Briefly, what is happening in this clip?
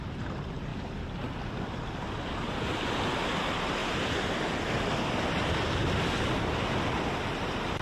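Ocean surf washing and splashing against the jetty rocks, with wind on the microphone.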